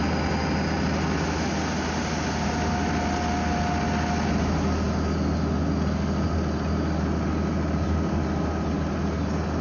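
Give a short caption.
Diesel engines of a dump truck and an asphalt paver running steadily.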